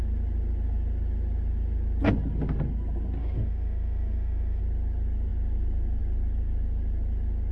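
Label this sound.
car wipers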